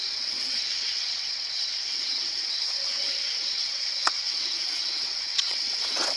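Steady high-pitched chorus of night insects, with two faint clicks in the second half.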